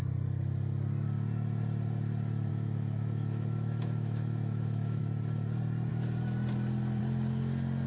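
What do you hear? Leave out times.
Vehicle engine running steadily on the road with road noise.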